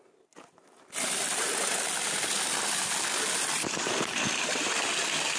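Steady rushing of a waterfall, starting suddenly about a second in after near quiet, with a few sharp clicks about three and a half seconds in.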